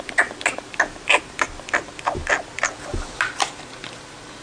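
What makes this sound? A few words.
plastic handling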